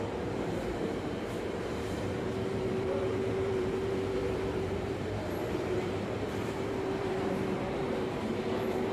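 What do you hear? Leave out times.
Steady background hum and rumble of a building interior, with a constant droning tone and no sudden events.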